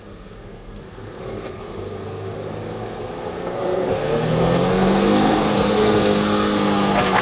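The Ford Flex's twin-turbo V6, heard from inside the cabin. It runs quietly at first, then grows louder from about three and a half seconds in as the car accelerates hard. Its note rises, then holds steady.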